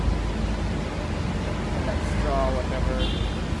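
Steady low background rumble, with a brief voice heard a little past the middle and a short high tone just after it.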